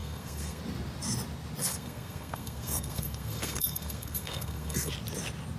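Bulldog puppy shifting on a blanket in a wire crate: soft scattered rustling and scratching, with one sharp metallic clink of his collar tag about three and a half seconds in.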